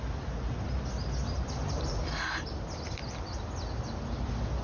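Steady low outdoor rumble with faint, short high bird chirps. About halfway through comes one sharp, breathy sob from a crying woman.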